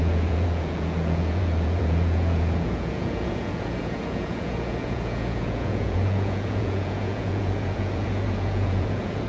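Steady rushing mechanical noise under a low hum. The hum is strongest for the first three seconds and sits a little higher in pitch from about six to nine seconds in.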